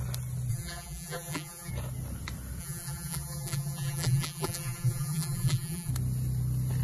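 Steaks sizzling on a steel grill grate over a wood campfire, with sharp, irregular pops and crackles from the fire and fat, about ten in all. A steady low hum runs underneath.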